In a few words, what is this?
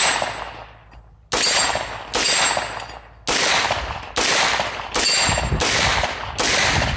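gun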